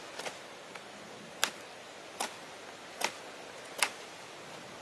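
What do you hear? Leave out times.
A hoof-trimming tool working a horse's hoof.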